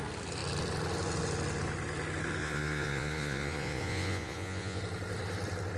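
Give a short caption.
Koenigsegg Agera RS twin-turbo V8 engines running at low speed with a steady, even note.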